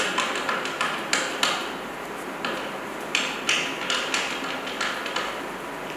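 Adjustable foot on a wooden table leg being turned by hand to level the table, making irregular small clicks and ticks that thin out near the end.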